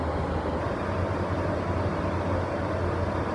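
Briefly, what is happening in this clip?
Steady low background rumble with a faint hum, unchanging throughout and with no distinct events.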